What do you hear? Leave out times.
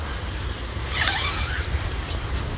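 Insects, crickets by the sound of it, trilling steadily in one high pitch, with short breaks, over a low steady rumble.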